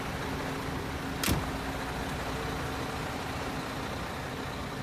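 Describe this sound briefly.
An MAN TGA 26.480 tractor unit's six-cylinder diesel engine idling steadily.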